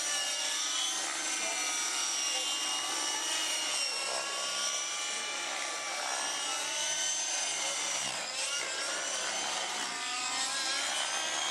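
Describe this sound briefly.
Several radio-controlled model helicopters in flight, including nitro-engined ones: a high-pitched whine of engines and rotors whose pitch keeps rising and falling as they manoeuvre.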